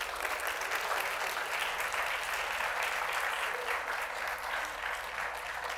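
An audience applauding, building to full within about a second and then holding steady.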